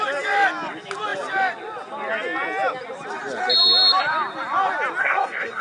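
Several voices talking and calling out over one another on the sideline of a lacrosse game. About four seconds in, a referee's whistle gives one short, high blast.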